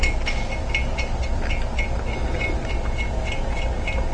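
Ratchet wrench clicking steadily, about four clicks a second, as it runs a nut down on one of the regulator's spring-tower bolts.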